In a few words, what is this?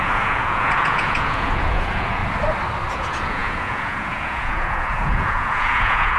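road traffic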